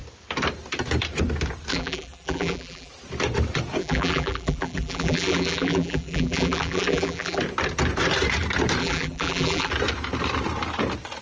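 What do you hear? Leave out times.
A hand scraper chips and pries dry-ice-frozen sound-deadening material off a car's steel floor pan. It makes rapid, irregular scrapes, clicks and cracks as the material breaks loose.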